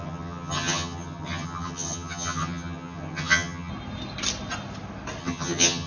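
Scattered light clicks and rustles of wire clothes hangers and damp clothes being handled and hung on a line, over a steady low background hum.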